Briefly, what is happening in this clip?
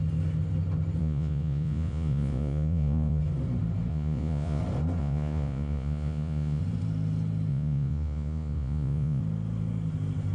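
Engine of a 250 whp Peugeot 205 GTI race car, heard from inside the cabin. It runs steadily at low revs and climbs and falls back several times as the car pulls away in slow traffic.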